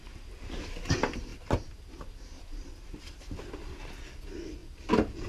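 Scuffs and scattered knocks of a person clambering over rock in a cave passage, with the sharpest knocks near the middle and near the end.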